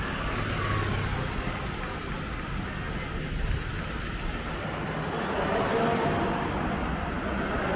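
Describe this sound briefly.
Road traffic passing steadily, car engines and tyres on asphalt.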